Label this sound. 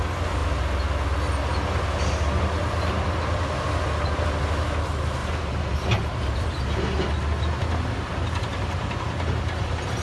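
bulldozer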